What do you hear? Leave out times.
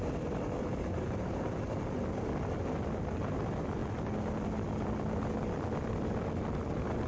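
Bajaj Dominar 400's single-cylinder engine running at a steady highway cruise under heavy wind rush on the microphone.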